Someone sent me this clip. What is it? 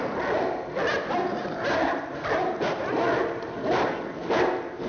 Sound effects > Animals
Dogs fighting and growling. Own record. Special effect. Sample.